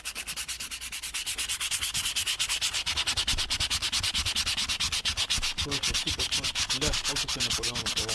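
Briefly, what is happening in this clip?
Blue sanding sponge rubbed by hand in fast, even back-and-forth strokes over the shell of a full-face helmet, scuffing the old finish to prepare it for paint.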